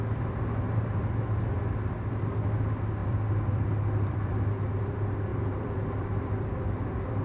Thrimby Grange, Penrith, UK - Hail Storm after a 1.5 T MRI
Recorded with a Zoom H1 with a Lake Country Hail storm and the car stereo blathering.
England, United Kingdom